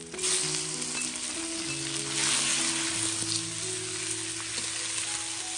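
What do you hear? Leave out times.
Chopped garlic and green onion sizzling in hot oil in a steel wok.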